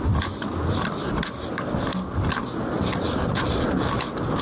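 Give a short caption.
Footsteps walking on a rough paved lane.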